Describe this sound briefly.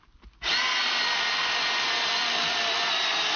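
Milwaukee M18 battery chainsaw running at full speed and cutting through knot-free hemlock: a steady high motor whine with chain noise, cutting fast without bogging down.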